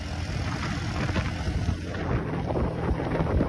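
Motorbike engine running while riding, with wind buffeting the microphone; the noise grows a little louder towards the end.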